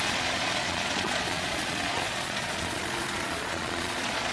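Consomé-dipped corn tortilla sizzling steadily in a hot oiled frying pan.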